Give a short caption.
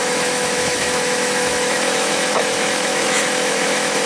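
Recovery truck's hydraulic tilt-and-slide bed in operation, unloading a van: a steady mechanical whine with a few clunks.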